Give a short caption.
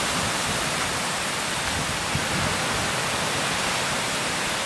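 Steady rushing hiss of wind through the trees and shore grass.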